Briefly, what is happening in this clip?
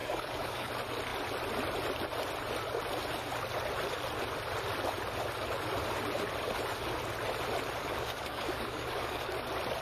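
Small waves lapping and trickling against the dock just below the microphone: a steady, even splashing of water with no pauses, over a faint low hum.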